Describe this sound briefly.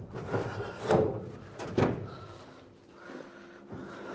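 Wooden decking boards being shifted and knocked into place on timber floor bearers: a run of irregular knocks, thuds and scrapes.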